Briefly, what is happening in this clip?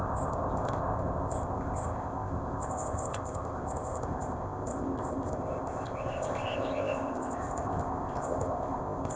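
Tufted titmouse scolding.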